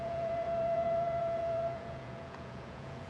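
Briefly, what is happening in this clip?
Cruise ship Thomson Majesty's horn giving one long blast as a farewell salute on leaving port.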